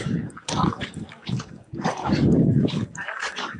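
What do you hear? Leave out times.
Voices of people around at a busy outdoor site.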